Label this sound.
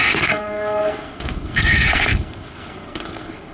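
electric screwdriver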